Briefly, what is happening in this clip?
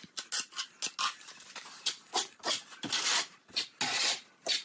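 Metal putty knife scraping finishing putty along drywall joints.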